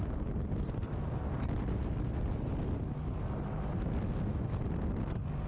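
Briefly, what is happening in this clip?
Paramotor engine and propeller running in flight, with strong wind rushing over the microphone.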